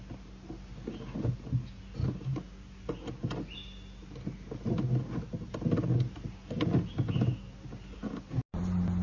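Irregular scuffling, scraping and knocking as two golden retrievers play with a kitten, with a few short high chirps about three and a half seconds in. About eight and a half seconds in it cuts to a steady low hum.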